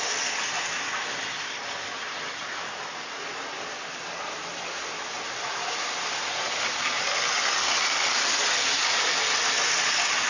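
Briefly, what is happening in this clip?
A model Class 66 diesel locomotive hauling a rake of model coal wagons round a circular layout of loosely laid track.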